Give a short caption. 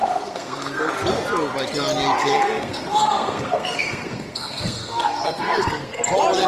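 A basketball dribbled on a hardwood gym floor during live play.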